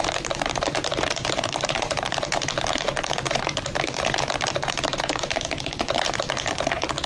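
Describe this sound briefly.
Fast, continuous typing on an HHKB-layout keyboard with Topre switches in an aluminum-plated Taycan by DN case.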